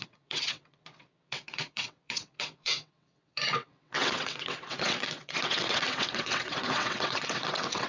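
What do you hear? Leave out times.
Kitchen knife knocking on a bamboo cutting board as knack sausages are sliced, with scraping and clatter while the slices are cleared off the board.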